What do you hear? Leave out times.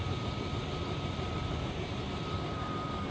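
Liugong motor grader's diesel engine running steadily under working load.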